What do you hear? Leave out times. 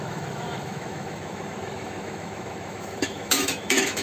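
Steady low background hum.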